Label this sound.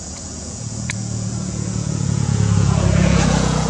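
vehicle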